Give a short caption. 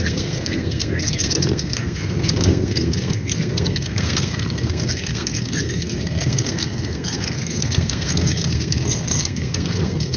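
A crowd of hummingbirds chasing one another around nectar feeders: constant rapid, high-pitched chips and squeaks over a steady whir of wings.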